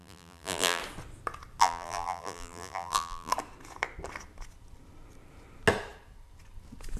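Spice jars, caps and measuring spoons being handled: a run of light clicks, taps and scrapes, with a sharper click about five and a half seconds in.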